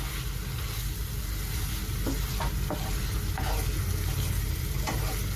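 Sliced onion, green chillies, pandan and curry leaves sizzling in hot oil in a non-stick pan while being stirred with a wooden spatula. The spatula scrapes and taps the pan now and then.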